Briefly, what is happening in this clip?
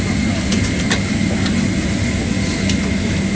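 Steady low hum of a Boeing 767's passenger cabin before takeoff, air and machinery droning without a break.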